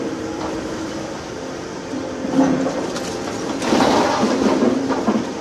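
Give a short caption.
Volvo EC750E HR high-reach demolition excavator running with a steady drone from its engine and hydraulics while it pulls down brickwork.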